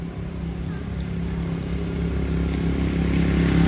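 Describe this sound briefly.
A motor vehicle passing by on the road.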